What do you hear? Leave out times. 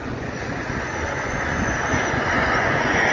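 Distant jet engines of a Qantas Boeing 787 rolling along the runway, heard as a steady rushing noise mixed with wind on the microphone.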